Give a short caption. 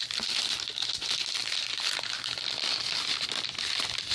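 Plastic crinkling and crackling as the thin plastic sleeve of an MRE flameless ration heater is handled and opened to take the foil entrée pouch, going on almost without a break with a few short lulls.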